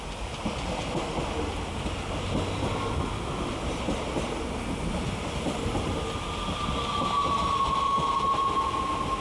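NS Sprinter Lighttrain (SLT) electric multiple unit passing close: rumble of the wheels on the rails with irregular clicks over the rail joints. A whine comes up about six and a half seconds in and sinks slightly in pitch.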